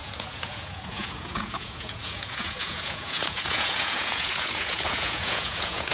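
Dry fallen leaves rustling and crackling under movement, with many short sharp crackles; the rustling grows louder about halfway through and again near the end.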